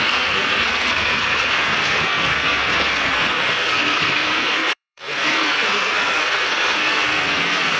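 Heavy monsoon rain pouring onto a street in a steady, loud hiss, with car tyres swishing through the wet road as traffic passes. The sound cuts out completely for a split second a little past halfway, then resumes unchanged.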